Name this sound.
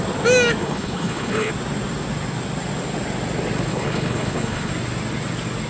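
monkey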